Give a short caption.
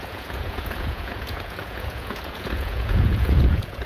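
Heavy rain falling steadily, with many sharp drop hits, and gusts of wind buffeting the microphone in low rumbles.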